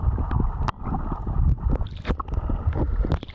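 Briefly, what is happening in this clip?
Sea water sloshing and gurgling against a waterproof compact camera as it is moved at and under the surface, heard muffled through the camera's sealed body.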